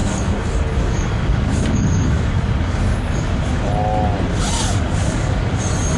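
Steady road-traffic rumble, mainly from a large coach bus running alongside an open-sided electric shuttle, with a brief hiss about four seconds in.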